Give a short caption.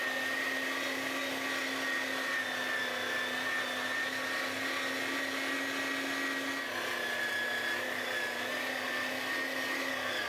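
Electric meat grinder running steadily as it minces damp, pre-blended fireweed leaves.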